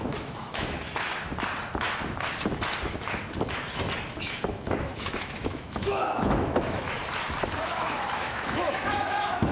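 A run of regular sharp thuds, about two or three a second, in the hall around a wrestling ring. About six seconds in they give way to shouting voices.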